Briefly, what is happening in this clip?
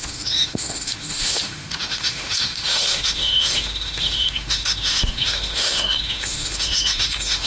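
Wet chewing and slurping of watermelon, a run of short, sharp mouth clicks and pops with a few louder ones, over a constant background of birds chirping and insects.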